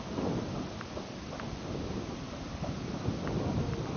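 Low, uneven rumble of wind buffeting the microphone, with a few faint clicks.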